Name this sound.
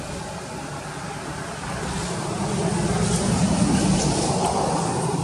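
vehicle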